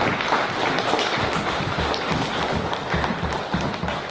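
An audience applauding, dense clapping that begins to fade near the end. Low thuds about twice a second run underneath it, fitting footsteps on the wooden stage.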